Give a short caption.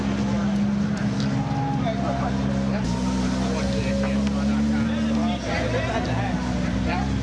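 McLaren P1's twin-turbo V8 running at low revs as the car creeps forward at walking pace, its pitch stepping up and down slightly a few times. Crowd voices chatter over it.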